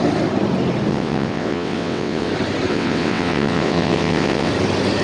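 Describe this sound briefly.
Road traffic on a city street: motorbikes and cars passing one after another in a steady wash.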